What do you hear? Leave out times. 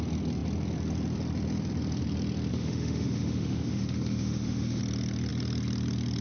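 P-51 Mustangs' Packard Merlin V-12 engines running at low taxiing power, a steady deep propeller-engine rumble, with a swishing shift in tone as an aircraft rolls past.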